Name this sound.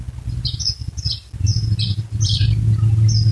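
bird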